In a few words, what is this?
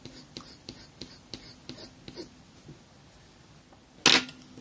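colored pencil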